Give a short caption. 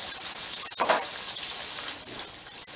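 Flour-and-cornstarch-coated chicken wings deep-frying in oil at about 350–375°F in a carbon-steel wok.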